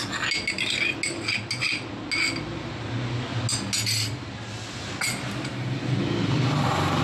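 A metal spoon tapping and scraping against a small bowl in a quick run of clinks as beaten egg is scraped out of it, then a few more clinks a couple of seconds later. Near the end a low rumble swells up.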